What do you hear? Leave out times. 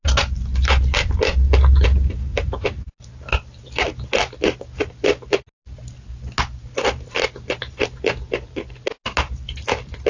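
Close-up crunching of a piece of chalk, bitten off and chewed, giving a steady run of sharp, brittle crunches.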